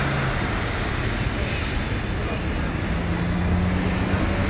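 Boeing 777-300's twin jet engines at takeoff power as the airliner climbs away: a steady rumble with low droning tones. The tones shift in pitch partway through.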